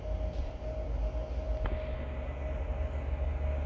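Steady low background rumble with a faint constant hum, and one faint click about two seconds in.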